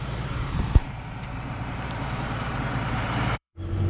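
Farm tractor's diesel engine running steadily close by, with one sharp click about a second in. Near the end the sound drops out for an instant, then the engine comes back steadier, heard from inside the tractor cab.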